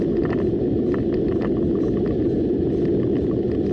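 Steady road and engine noise heard inside a moving car: a low, even rumble with small irregular clicks over it.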